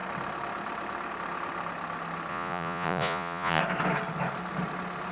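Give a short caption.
Case backhoe's four-cylinder diesel engine running steadily, with several sharp knocks scattered through.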